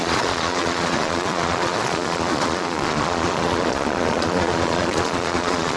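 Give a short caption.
Shallow rocky stream running over stones: a steady wash of rushing water.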